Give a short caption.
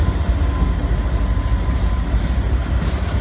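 Train rolling past with a heavy steady rumble and the knocking of wheels over the track.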